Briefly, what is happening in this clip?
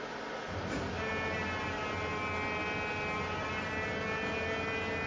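Medical linear accelerator (LINAC) humming steadily with several fine whining tones as its gantry moves around the couch.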